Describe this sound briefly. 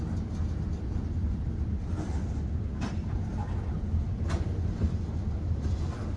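Freight cars (covered hoppers and a tank car) rolling past at speed: a steady low rumble of steel wheels on rail.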